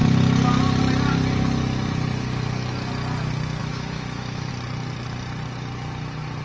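Small motorcycle's engine running steadily as it rides off, growing fainter as it moves away.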